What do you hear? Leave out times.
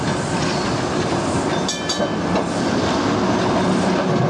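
Vintage Sydney electric tram running past on its rails.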